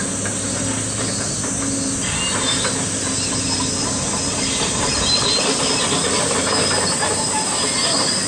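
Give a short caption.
A chorus of cicadas gives a steady, high-pitched shrill hiss.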